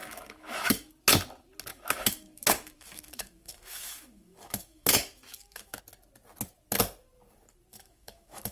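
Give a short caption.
Fingerboard tricks on a flat quarter pipe: repeated sharp clacks of the small deck popping and landing, with short rolls of its wheels between them.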